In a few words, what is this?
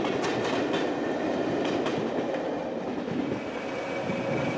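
diesel train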